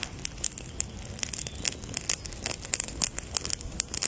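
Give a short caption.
Small fire of resin-soaked pine fatwood shavings and dry twigs crackling faintly, with many short, irregular pops and ticks.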